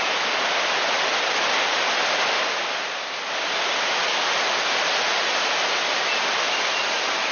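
An insect's high-pitched, steady trill, typical of a cricket or katydid. It swells in, stops suddenly about two seconds in, then starts again a second later and keeps going, over a faint background hiss.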